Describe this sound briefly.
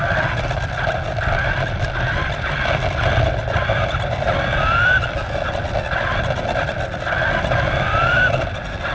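Remote-control car's motor and gears whining as it drives over asphalt, heard up close from a camera mounted on the car, over a steady rumble of tyres on the rough surface.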